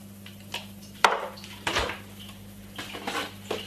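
A few short clinks and knocks of kitchen utensils and containers being handled and set down, the loudest about a second in, over a steady low hum.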